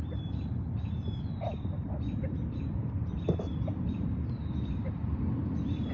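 Dusk lakeside ambience: short, thin, high-pitched animal calls repeat about once a second over a steady low rumble, with a couple of faint clicks.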